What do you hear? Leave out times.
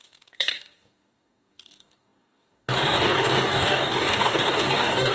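Making stovetop coffee in a Bialetti Moka Express. A few knocks and clinks come first.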